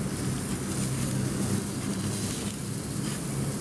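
Flank steak sizzling on the hot grates of a gas grill, a steady hiss with a low hum underneath.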